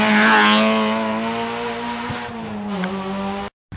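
Citroën Saxo rally car passing close and pulling away at high revs, its engine note dipping as it goes by and then holding steady. The sound cuts off suddenly near the end, leaving faint outdoor background.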